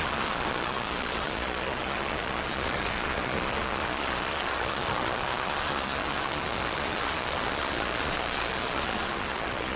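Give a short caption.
Steady rush of sea water washing and breaking against the jetty rocks, with wind buffeting the microphone.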